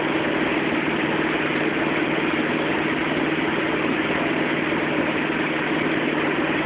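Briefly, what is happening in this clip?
Wake-surf tow boat's engine running at a steady speed under way, a constant drone, with the wash of the boat's wake churning behind it.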